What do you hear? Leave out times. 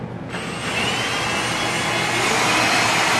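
Cordless drill driving a drill winch on a shop crane, its motor and the winch gears whining as the cable winds.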